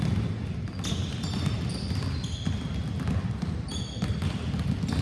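Many basketballs bouncing on a hardwood gym floor at once, a dense, unbroken patter of thuds, with short high squeaks of sneakers on the floor now and then.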